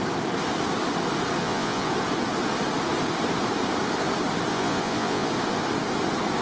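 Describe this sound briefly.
Fast-flowing river in flood, its water rushing steadily over rapids and standing waves in an even, unbroken noise.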